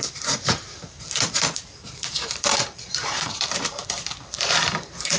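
Adhesive tape crackling and peeling in short, irregular bursts as it is wrapped several times around two willow rods to join them.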